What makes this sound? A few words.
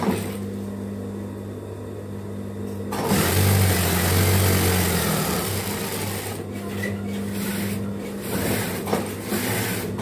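sewing machine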